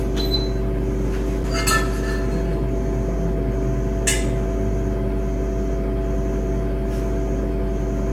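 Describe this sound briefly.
Steady low hum of a running household appliance.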